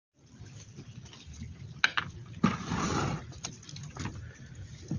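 Sea water splashing and fizzing against the jetty, with a few sharp clicks and a louder splash about two and a half seconds in, over a low steady rumble.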